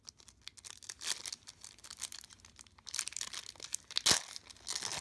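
Yu-Gi-Oh! booster pack's foil wrapper crinkling and being torn open by hand: a run of crackling rustles in clusters, with the loudest sharp rip about four seconds in.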